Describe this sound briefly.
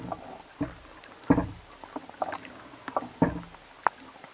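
Water splashing and sloshing around a speargun-mounted camera as a spearfisher dives from the surface.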